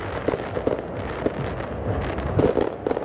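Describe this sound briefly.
Fireworks display going off in rapid succession.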